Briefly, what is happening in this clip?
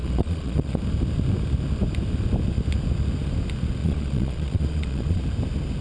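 Quadcopter's electric motors and propellers running steadily while it sits on the ground, with prop wash buffeting the microphone.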